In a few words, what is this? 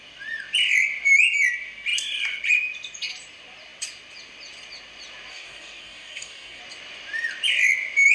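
animal calls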